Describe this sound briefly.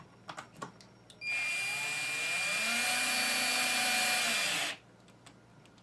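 A cordless drill driving a screw into a scale RC crawler's side rail.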